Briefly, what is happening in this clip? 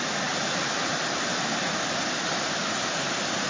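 Steady rush of a waterfall and cascading creek water.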